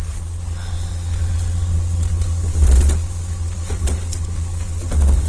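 A loud, steady low hum, with a sharp click right at the start and a few soft rustles of bedding and pillows as a person settles onto a bed.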